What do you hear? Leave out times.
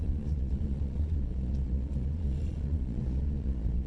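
Steady low rumble of engine and airflow noise inside the cabin of an Airbus A320 on approach with its flaps extended.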